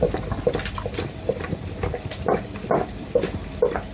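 Newfoundland dog lapping liquid from a drinking glass: a regular run of short wet laps, about two a second, growing stronger in the second half.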